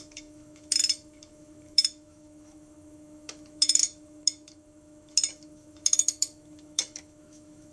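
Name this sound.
ratchet wrench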